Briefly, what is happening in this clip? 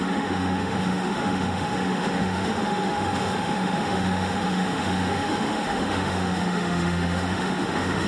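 Kubota rice combine harvester's diesel engine running steadily under working load.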